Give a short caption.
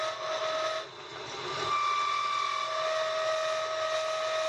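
Wood lathe spinning a thin spindle while a hand chisel cuts it.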